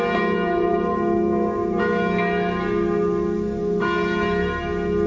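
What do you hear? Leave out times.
Full peal of a five-bell church set in F3, all bells swinging together with overlapping strikes.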